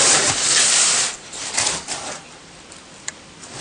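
Cardboard and packing material rustling and scraping as hands rummage in an open shipping box. It is loudest in the first second or so, then fainter, with a few light knocks.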